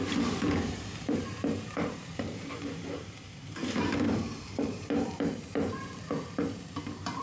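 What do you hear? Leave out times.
Chopped onions and tomatoes frying in an aluminium pot, with a spoon stirring and scraping against the metal in quick strokes.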